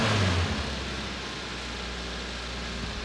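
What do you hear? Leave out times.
Toyota AE86 Levin's 4A-GE twin-cam four-cylinder, fitted with an aftermarket tubular exhaust header, idling steadily.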